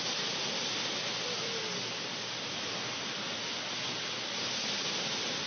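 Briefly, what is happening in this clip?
Small waves breaking and washing onto a sandy lake shore.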